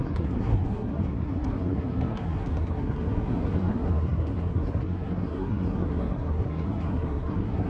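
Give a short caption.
Steady low rumble of road noise inside a moving van's cabin, engine and tyres on the road.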